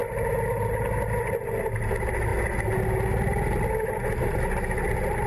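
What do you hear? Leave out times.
Go-kart engine running under throttle while lapping an indoor track, its pitch falling as it slows for corners and rising again as it accelerates.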